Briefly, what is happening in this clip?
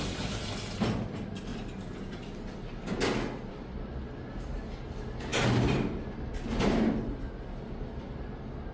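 Kitchen work.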